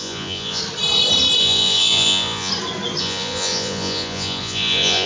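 Pet budgerigars chattering: a buzzy warble about half a second in and another near the end, with short chirps between.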